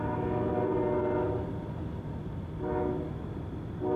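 Locomotive air horn chord sounding a long blast, a short blast, then another long blast, the end of the long-long-short-long pattern sounded for a grade crossing, over a low steady train rumble.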